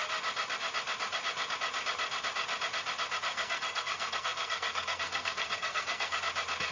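Three-cylinder petrol engine cranked on its starter motor with all injectors disconnected and the coil-over-plug units out of the head for a spark check, so it turns over in an even, rapid rhythm without firing. The cranking stops abruptly about six and a half seconds in, and a falling whine trails off as the starter spins down.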